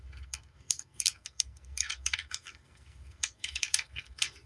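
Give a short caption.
Hard plastic parts of a Transformers Studio Series Deluxe figure clicking and rattling as they are pressed and tabbed together to lock the vehicle mode. The light clicks come irregularly, in small clusters.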